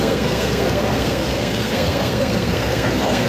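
Passenger river ferry's engine running as the boat approaches: a steady low rumble under even background noise.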